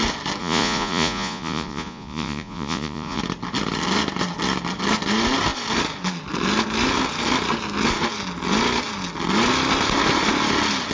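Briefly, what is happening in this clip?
Ford GT40 Mk II's 7-litre V8 being started: a brief steady whirr of cranking.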